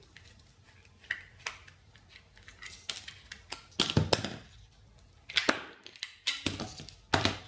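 Black plastic case of a small battery-powered electroluminescent driver being unscrewed and prised apart by hand: a run of sharp plastic clicks and snaps, louder and more frequent in the second half.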